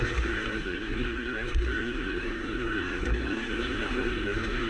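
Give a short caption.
Pit bike's YX 140 cc single-cylinder four-stroke engine revving up and down continuously while riding a rough dirt trail, with sharp knocks and rattles from the bumps.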